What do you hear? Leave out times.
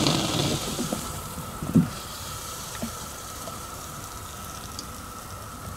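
AeroPress plunger pressed to the bottom.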